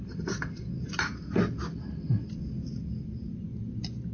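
Light metallic clicks and clinks of a feeler gauge blade being handled and slid between a piston and the bore of a Yamaha RX-King two-stroke cylinder block while checking piston-to-cylinder clearance. A handful of sharp taps, the loudest a little over a second in, over a low steady hum.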